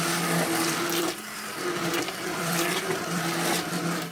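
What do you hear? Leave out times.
Electric stick (immersion) blender running in a large aluminium pot of cooked red peppers and tomatoes, puréeing them into sauce.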